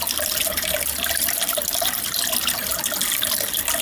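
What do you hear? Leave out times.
Aquarium water running and bubbling steadily, with a low hum underneath.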